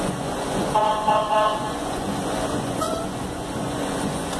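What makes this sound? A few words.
fire engine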